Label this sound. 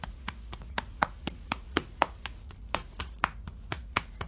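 hand pat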